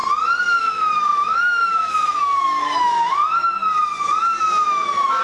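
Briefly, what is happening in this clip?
Vehicle siren in a repeating cycle.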